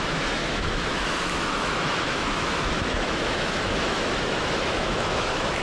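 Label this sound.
wind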